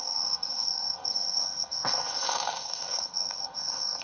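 Crickets chirping in a steady high trill broken by short gaps about twice a second. A sharp click about two seconds in, followed by a brief rustle.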